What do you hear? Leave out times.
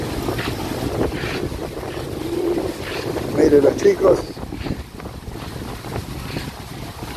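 Wind buffeting the microphone over outdoor street ambience.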